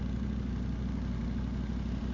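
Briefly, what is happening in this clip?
2017 Can-Am Outlander XMR 1000 ATV's V-twin engine running under way through an aftermarket Big Gun exhaust. It holds a steady speed, drops off.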